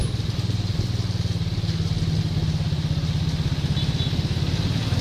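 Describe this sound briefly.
Vehicle engine running steadily while driving, a low, rapidly pulsing rumble with road noise.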